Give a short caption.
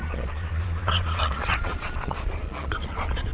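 Shar-Pei puppy panting, with quick, even breaths in and out.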